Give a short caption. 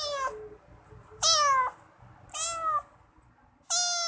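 A cat meowing again and again.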